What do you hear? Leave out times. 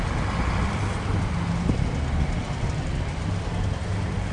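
Steady low engine rumble over a general outdoor hum.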